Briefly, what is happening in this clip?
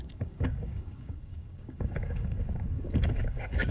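Wind buffeting the microphone of a small camera set low in the sand, a steady low rumble with irregular knocks and scrapes from the camera being handled.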